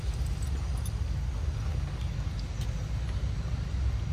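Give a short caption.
Steady low rumble.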